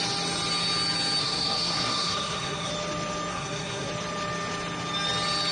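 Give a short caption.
Desktop CNC router spindle running with a steady whine while its bit carves a wooden workpiece turned on the rotary fourth axis.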